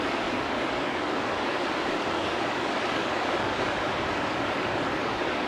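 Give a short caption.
Whitewater rapids of a river wave, a steady, even rush of churning water.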